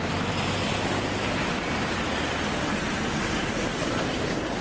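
Steady street traffic noise, an even loud rush of passing vehicles.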